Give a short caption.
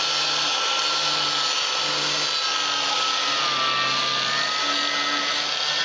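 Electric angle grinder running with its disc worked along the curved edge of a wooden plank board, grinding the wood smooth; a high whine wavers as the load changes.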